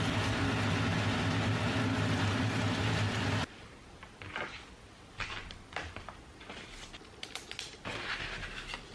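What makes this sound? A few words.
appliance motor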